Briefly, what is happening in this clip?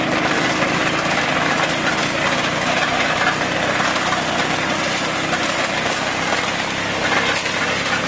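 Tractor-mounted sugarcane harvester and its tractor engine running steadily while cutting through standing cane.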